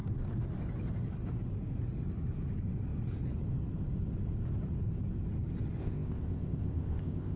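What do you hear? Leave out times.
Cabin noise of a Boeing 777-300ER landing: a steady low rumble of its GE90 engines and the airflow.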